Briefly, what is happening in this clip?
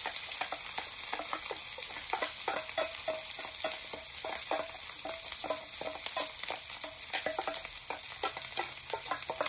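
Wooden spatula scraping and tapping egg fried rice out of a pot into a hot wok, oil sizzling beneath.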